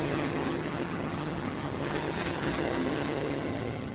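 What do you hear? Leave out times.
Double-stack intermodal container cars of a freight train rolling past at close range: a steady rumble and rattle of steel wheels on the rails.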